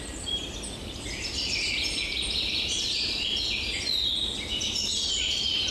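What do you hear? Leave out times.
A dense chorus of many small birds chirping and singing, short overlapping calls without a break, over a low steady rumble.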